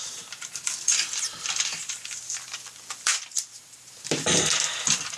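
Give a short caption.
Small plastic and metal parts being handled on a workbench: a binder clip taken off a circuit-board control panel and set down, with a few sharp clicks.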